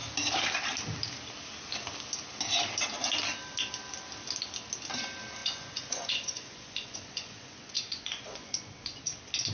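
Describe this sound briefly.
Metal slotted spoon scraping and clinking against an aluminium kadhai and a wire-mesh strainer as fried pakoras are lifted out of the hot oil, with a faint sizzle of oil underneath.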